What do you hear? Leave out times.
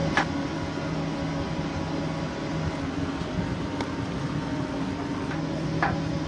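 A steady mechanical hum with several fixed pitches, broken by about nine sharp clicks or knocks at irregular intervals.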